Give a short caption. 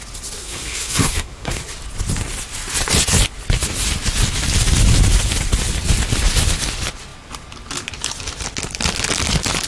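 Hands in thin clear plastic gloves rubbing and rustling close to the microphone, in uneven swells with a couple of brief pauses.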